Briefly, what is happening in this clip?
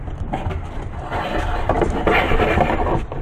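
Rubbing and scraping as the foam model airplane and its taped dowel rod are handled.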